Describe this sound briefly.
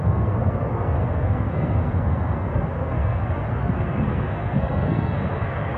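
Boeing 747-400's four jet engines at takeoff thrust during the takeoff roll: steady, loud jet noise with a deep rumble, slowly fading as the aircraft accelerates away down the runway.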